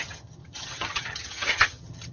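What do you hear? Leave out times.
Magazine pages being turned by hand, a soft papery rustle in a run of short brushes.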